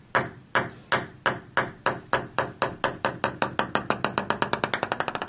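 A table-tennis ball bouncing on a hard surface. The sharp clicks come faster and faster and grow fainter until the ball settles into a quick patter and stops.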